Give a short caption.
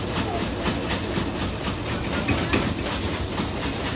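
Large Bessemer stationary oil engine with a heavy flywheel running at a steady pace, with an even, regular beat.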